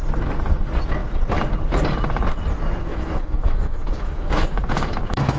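Narrow-gauge railway passenger carriage rolling along 750 mm track: a steady low rumble of the running gear with irregular clicks and creaks from the wheels and carriage body.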